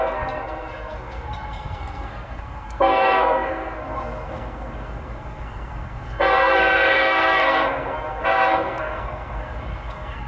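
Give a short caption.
Diesel locomotive air horn of an approaching Union Pacific freight train sounding seven blasts, mostly long with two short, each a chord of several notes: the crossing warning as the train nears grade crossings. A steady low rumble from the train runs underneath.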